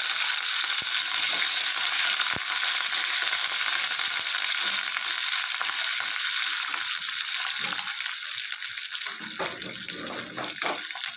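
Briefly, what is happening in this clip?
Hot oil sizzling in a steel kadai as green chillies fry, with a quieter stretch of spatula clinks and scrapes.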